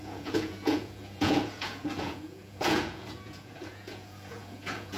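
Small kitchen knife chopping carrot on a wooden chopping board: a handful of irregular knocks of the blade striking the board, the two loudest about a second and a half apart.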